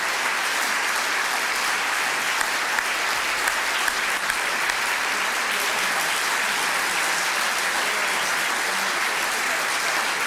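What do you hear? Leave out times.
Large audience applauding.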